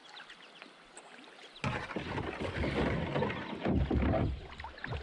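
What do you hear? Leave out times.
Kayak being paddled on a river.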